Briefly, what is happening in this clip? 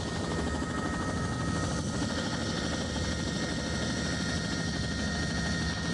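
Helicopter in level flight, heard from inside its cabin: a steady, loud drone of engine and rotor with a few constant whining tones, unchanging throughout.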